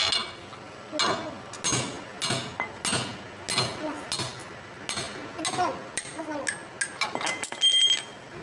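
Metal tool knocking on a stuck hydraulic brake wheel cylinder on an Isuzu 4HG1 truck's drum-brake backing plate, working to free the seized pistons. The sharp metallic knocks come irregularly, one or two a second, and a quick rattle of clinks with a brief ringing comes about seven and a half seconds in.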